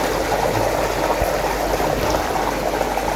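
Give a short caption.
Water running and swirling steadily in a whirlpool.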